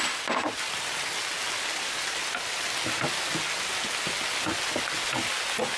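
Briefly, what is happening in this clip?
Hammer driving nails into wooden planks.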